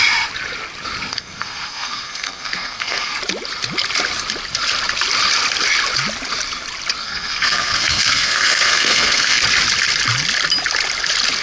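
Seawater splashing and washing against shoreline rocks, mixed with a hooked jack thrashing at the surface as it is brought in. The splashing gets louder and busier about two-thirds of the way through.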